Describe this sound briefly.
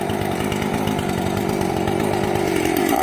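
Two-stroke gas chainsaw running at a low throttle.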